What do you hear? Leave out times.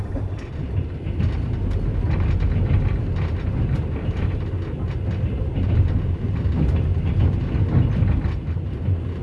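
Running noise inside a Soviet-era Ammendorf-built sleeper carriage at speed: a steady low rumble of wheels on rail, with faint scattered clicks and rattles.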